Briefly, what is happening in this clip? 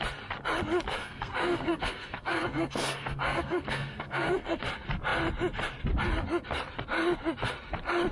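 A runner at sprint pace breathing hard in a steady rhythm, with quick, even footsteps on asphalt.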